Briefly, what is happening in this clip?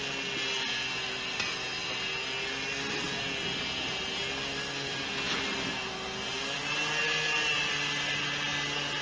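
Aluminothermic (thermite) rail-welding crucible burning on a rail joint, a steady hissing rush from the reaction.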